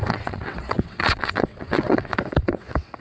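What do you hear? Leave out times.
Footsteps on wooden stairs, mixed with knocks and rubbing from a handheld phone being carried.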